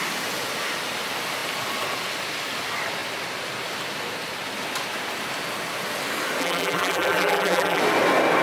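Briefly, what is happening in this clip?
Airbus A320-family twin-jet's engines at takeoff thrust as it lifts off and climbs out.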